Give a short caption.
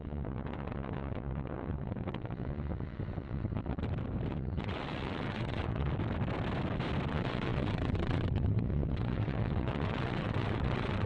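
Wind rushing over a phone microphone while travelling along a road, with steady vehicle and road noise underneath.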